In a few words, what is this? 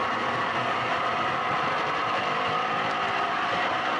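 outboard motor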